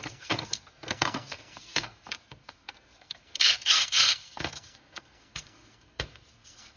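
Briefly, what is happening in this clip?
Metallic clinks and rattles of hand tools and small metal parts being handled and set down, in about half a dozen short bursts with quieter gaps between.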